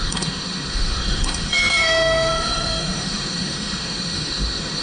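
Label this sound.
crow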